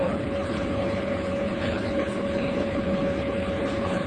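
The electric blower fan that keeps an inflatable bounce house inflated, running steadily: a constant drone with a steady hum.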